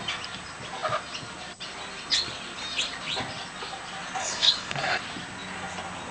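Rainbow lorikeet giving short chirps and squawks, about half a dozen scattered through, over a steady background hiss.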